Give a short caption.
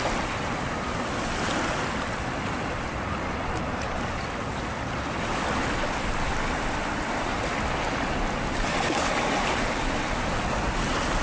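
Small sea waves breaking and washing over a shallow sandy shore and rocks: a steady hiss that swells and eases as each wave comes in.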